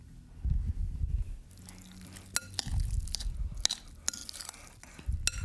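A metal spoon stirring and mashing avocado in a glass bowl: soft squelching and dull thuds in three bouts, with a few sharp clinks of the spoon against the glass.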